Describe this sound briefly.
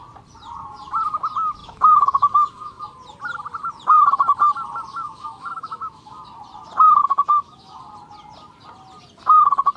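Zebra doves (perkutut) cooing.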